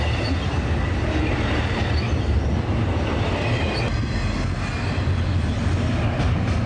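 Double-stack intermodal freight train passing close by: a loud, steady rumble of steel wheels on the rails with a faint high wheel squeal over it. The sound cuts off abruptly near the end.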